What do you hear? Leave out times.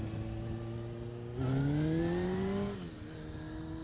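A Suzuki sport motorcycle towing a small trailer, its engine revving up through the gears several times and passing close by at speed.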